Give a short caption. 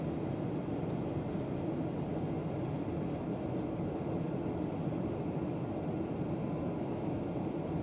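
Steady drone of a Boeing 737's jet engines and rushing airflow, heard inside the passenger cabin on approach.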